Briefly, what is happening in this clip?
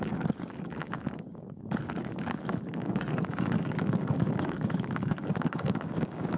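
Loud wind noise on a handlebar-mounted camera's microphone as a mountain bike rides fast downhill, mixed with the bike rattling and knocking over a rough dirt trail.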